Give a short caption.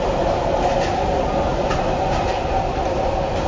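Steady, loud roar of a busy hawker-stall kitchen, with a few short clinks scattered through it.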